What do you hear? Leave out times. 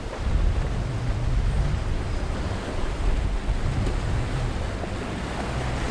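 Rough canal current churning in standing waves, with wind buffeting the microphone.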